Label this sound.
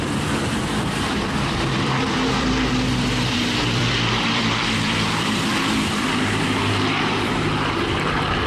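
propeller aircraft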